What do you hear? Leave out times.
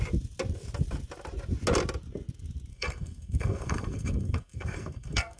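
Bread dough being patted and slapped by hand into flat rounds for baking on a metal griddle, heard as irregular soft pats and knocks.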